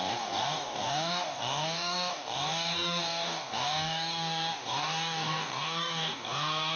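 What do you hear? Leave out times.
New West 588 two-stroke chainsaw cutting into the base of a teak trunk.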